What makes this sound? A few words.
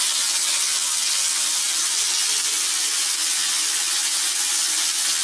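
water tap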